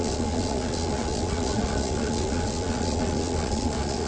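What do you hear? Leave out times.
Laser cutter running while it cuts a stencil, a steady mechanical noise with steady tones whose character changes abruptly several times.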